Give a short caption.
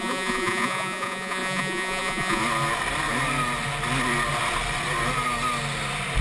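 Motocross bike engine racing on a dirt track, its pitch rising and falling constantly as the rider works the throttle and shifts gears.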